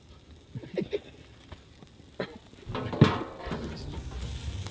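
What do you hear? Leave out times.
Albacore tuna pieces sizzling on a grill, with a few sharp knocks along the way.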